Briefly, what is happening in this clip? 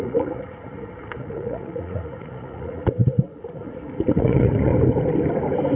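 Muffled underwater ambience picked up by a camera below the surface.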